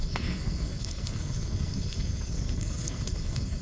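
A quiet pause: faint low background noise, with a single soft click about half a second in.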